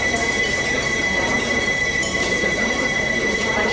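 Steady hiss and low hum with a constant high-pitched whine running through it, the background noise of an old VHS recording of a TV broadcast, with no speech.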